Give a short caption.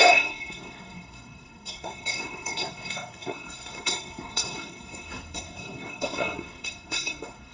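Small metal bowl being pushed and knocked around on a hardwood floor by a dog.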